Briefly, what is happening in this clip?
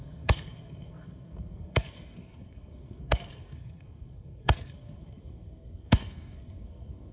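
Handheld Roman candle firing its shots one after another.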